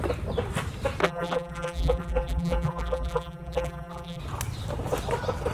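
Chickens clucking, a quick run of short repeated notes, with scattered light clicks alongside.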